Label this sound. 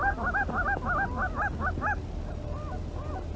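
goose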